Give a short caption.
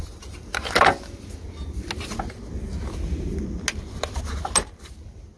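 Plastic air filter box clips and lid of a Nissan Rogue being worked by hand.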